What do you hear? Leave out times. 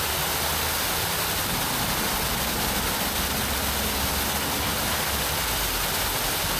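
Steady rushing and splashing of water from a small waterfall.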